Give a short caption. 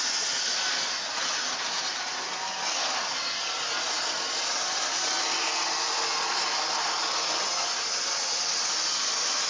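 HO-scale model train running on the layout's track: a steady electric whir with a hiss.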